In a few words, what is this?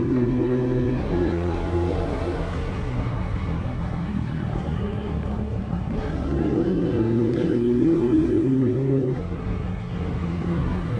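vehicle engine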